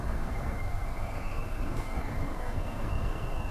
Soundscapes > Indoors
The haunting sounds of an Orange Walk flute band from inside a flat, sirens, wind through window
They're always on the bloody wind up that lot. DR-05x